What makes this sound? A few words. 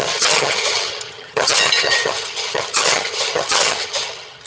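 gunshots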